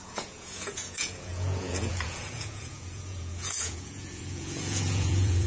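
A few sharp metal clinks and knocks as the steel parts of a rack-and-pinion steering assembly are handled in a bench vise. Under them runs a low motor hum that swells near the end.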